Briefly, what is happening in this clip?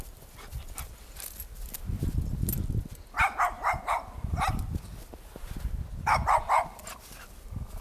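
Dogs play-fighting.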